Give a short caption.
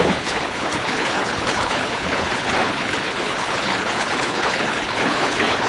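Steady rain, an even hiss with scattered faint ticks.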